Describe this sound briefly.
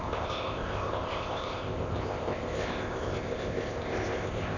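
Small rail bus, a bus body running on steel rails with a flatcar coupled on, running along the track, its motor humming steadily under the rumble and clicking of the wheels on the rails.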